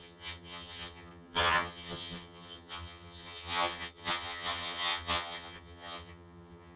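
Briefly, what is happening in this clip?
Foil wrapper of an Upper Deck SP Game Used hockey card pack torn open and crinkled by hand. The tearing and rustling come in several short bursts.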